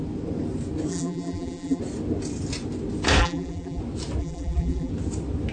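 Paper cut-outs being handled on a tabletop: faint rustles and ticks over quiet room tone, with one sharp click a little over three seconds in.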